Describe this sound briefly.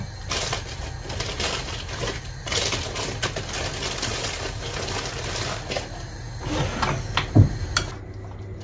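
Kitchenware being handled: a series of sharp clinks and knocks as a ceramic plate, bread and a mug are set on a wooden tray.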